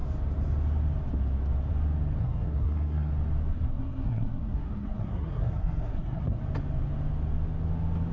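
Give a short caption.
Mahindra Thar's engine running steadily, heard from inside the cabin while it drives over a rough dirt track, its pitch stepping up and down a few times with the throttle. A few light knocks come through now and then.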